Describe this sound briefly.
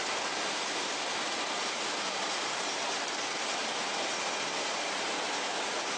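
High-speed gravure printing machine running: a loud, steady rushing noise that does not change.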